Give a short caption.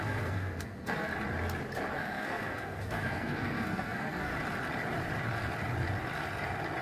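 Electric motor driving a worm-gear speed reducer, switched on at its push-button switch and running steadily.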